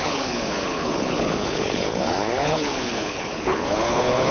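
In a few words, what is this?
wind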